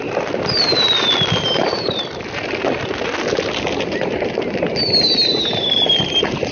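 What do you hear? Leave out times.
New Year's Eve fireworks.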